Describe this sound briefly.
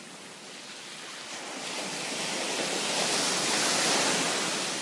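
Pacific surf.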